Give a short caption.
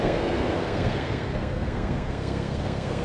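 Wind buffeting the microphone over the steady wash of ocean surf breaking on a sandy beach.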